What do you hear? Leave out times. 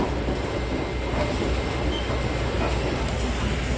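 Onboard sound of a diesel VLT railcar under way: a steady low rumble of engine and wheels on rail, with a few sharp clicks from the track.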